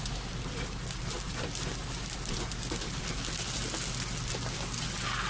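Beaten egg sizzling and crackling in hot oil in a frying pan, as a Spanish omelette cooks. About five seconds in, the omelette is lifted with a spatula to be flipped and the sizzle gets brighter and louder.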